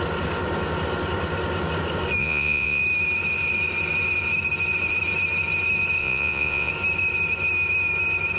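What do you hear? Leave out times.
Metal lathe starting up.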